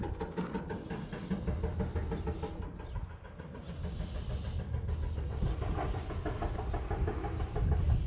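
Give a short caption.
Spray paint can hissing through a four-needle skinny cap adapter, sprayed in several bursts with short breaks between them, over a steady low rumble.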